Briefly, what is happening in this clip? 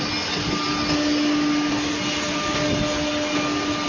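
Nesting CNC router running: a steady, loud rushing drone with a steady hum and fainter higher overtones, like the vacuum and extraction system of a woodworking machine.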